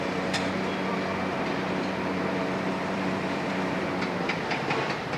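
Steady low machine hum with a few light metallic clicks and clanks. The hum's pitch steps down a little about four seconds in.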